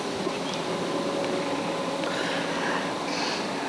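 Steady background hiss with a faint steady hum underneath and no clear sound event.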